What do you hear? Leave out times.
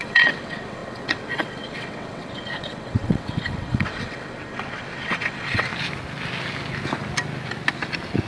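Irregular metallic clinks and taps of an adjustable wrench and other hand tools against the steel hub of an excavator final drive.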